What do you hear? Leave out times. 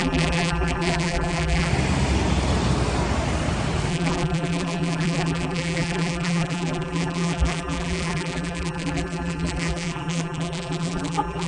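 Steady road traffic.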